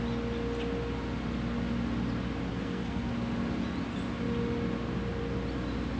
On the first Wednesday of every month in the state of Minnesota the outdoor warning sirens are tested at 1pm. This is a recording of one such test. Shortly after the test concludes a street cleaner comes by to clean all the sand from the winter off the streets. This is a true sign of spring
Minnesota, United States, 4 May 2022, 12:46